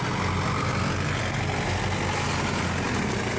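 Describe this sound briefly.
BMW 328i E36's 2.8-litre straight-six idling steadily through a 3-inch HG aftermarket exhaust.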